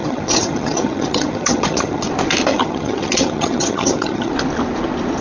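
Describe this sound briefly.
A person biting and chewing KFC Hot & Crispy fried chicken, with many scattered short crunches and mouth clicks over a steady low background noise.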